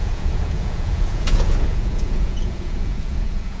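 Steady low rumble of tyre and road noise inside the cabin of a Tesla Model 3 Performance moving on a wet track, with a short sharp sound about one and a half seconds in.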